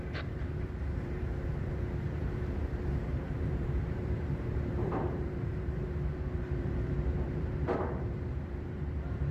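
Steady low mechanical rumble with a constant hum on a ship's deck while a rescue boat hangs from its davit, with two short knocks about four and a half and seven and a half seconds in, the second the louder.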